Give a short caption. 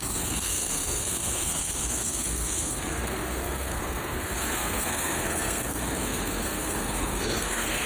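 Water from a garden hose spray nozzle rinsing wash foam off a car's bodywork: a steady hiss of spray hitting the paint and glass.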